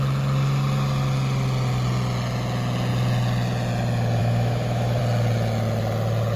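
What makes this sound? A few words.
tractor engine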